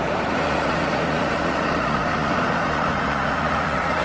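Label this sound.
ocean surf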